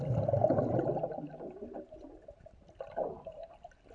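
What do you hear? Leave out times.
Muffled underwater gurgling and sloshing of river water around a submerged camera.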